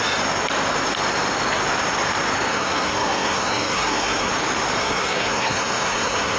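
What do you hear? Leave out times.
Steady chorus of night insects.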